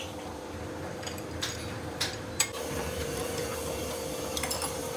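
Sharp metallic clinks and knocks of a steel spanner against the bolts and clamping ring of a steel fixture, about four in the first half and a few lighter ones near the end, over a steady machine hum.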